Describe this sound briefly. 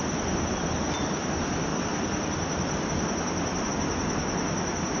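Insects trilling steadily at one high pitch, over a steady background hiss.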